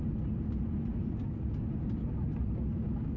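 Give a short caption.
Airbus A380 on its landing rollout, heard from inside the cabin.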